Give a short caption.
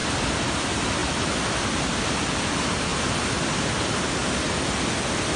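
The Rhine Falls, a large waterfall, heard up close: water crashing into churning whitewater makes a loud, steady rush that never changes.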